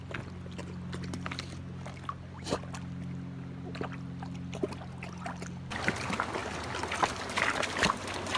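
English bulldog lapping and splashing water from a shallow creek, with irregular wet slaps over the trickle of the stream. About five and a half seconds in, the louder rush of flowing water takes over.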